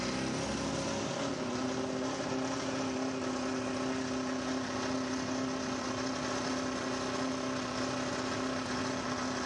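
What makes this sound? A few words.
motorcycle engine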